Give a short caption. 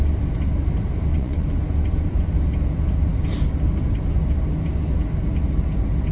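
Steady low rumble of a car moving slowly in stop-and-go city traffic, heard from inside the cabin, with a few faint clicks.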